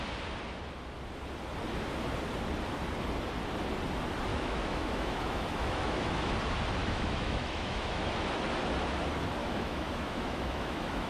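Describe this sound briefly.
Steady rushing and hissing of the churning wake behind the cruise ship Symphony of the Seas, with wind buffeting the microphone as a low rumble underneath.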